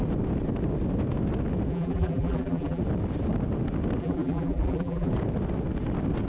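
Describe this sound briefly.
Wind rushing over the microphone, mixed with the steady rumble of a moving passenger train, with faint clicks throughout.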